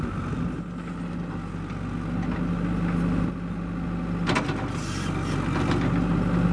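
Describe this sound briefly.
New Holland 555E loader backhoe's four-cylinder diesel engine running steadily while the backhoe arm is worked, the engine note swelling and easing as the hydraulics take load. A few clunks from the boom and linkage come through now and then.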